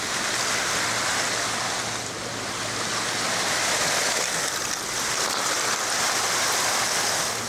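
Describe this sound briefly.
Water washing in waves.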